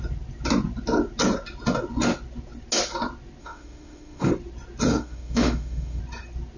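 Tongue-and-groove pliers clicking on a brass toilet spud nut as it is tightened in short turns: about nine sharp metal clicks at irregular intervals, the loudest about two and a half and four seconds in.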